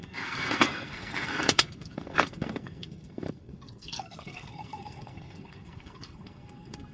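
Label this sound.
pouring liquid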